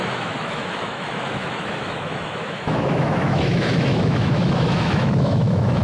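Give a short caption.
Rough sea and wind buffeting the microphone, waves washing over a ship.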